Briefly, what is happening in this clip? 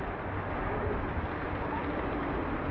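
Water spraying and splashing steadily over a water-play structure: a dense, even rush of water with faint voices in the background.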